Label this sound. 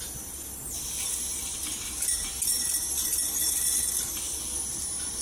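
mustard seeds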